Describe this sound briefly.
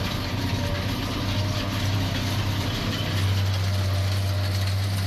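Tractor diesel engine running steadily under load, heard from inside the cab, with the cab rattling as it drives over rough, frozen ploughed ground.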